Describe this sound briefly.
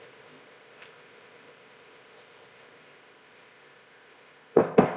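Flour pouring from a cup into a pot.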